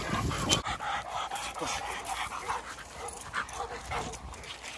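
Dogs barking now and then while running and playing.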